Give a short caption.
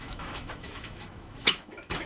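Clicks and knocks of a wood lathe's tailstock being brought up and clamped to hold an oak blank between centres.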